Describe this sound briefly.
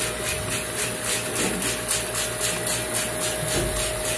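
Hand trigger spray bottle squirting cleaner onto plastic seat trim: a few short sprays with the clack of the trigger.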